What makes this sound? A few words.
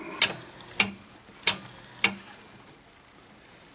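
toroid winder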